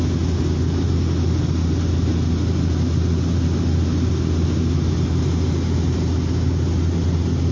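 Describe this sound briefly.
Steady low drone of an airliner's engines and rushing air, heard inside the passenger cabin during descent.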